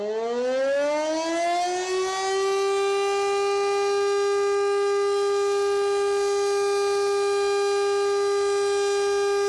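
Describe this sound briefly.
German rooftop electric motor siren, which the uploader takes for an Elektror L141, sounding a test of the fire alarm signal.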